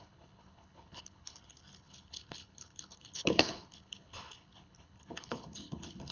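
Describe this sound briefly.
Rabbits chewing and tearing Chinese broccoli leaves and stems: a scatter of faint crisp crunches and rips.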